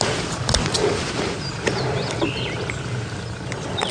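Sharp snips and clicks of shears cutting the fins off a bluegill, a few in the first second, the loudest about three-quarters of a second in, and more near the end. Faint bird chirps sound in between.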